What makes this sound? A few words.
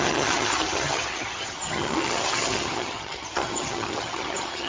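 elephant splashing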